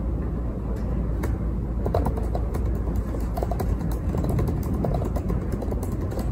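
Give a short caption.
Typing on a laptop keyboard.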